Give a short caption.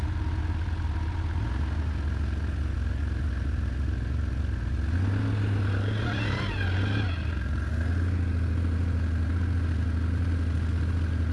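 Can-Am ATV engine running on the move, its pitch rising and falling repeatedly as the throttle opens and closes.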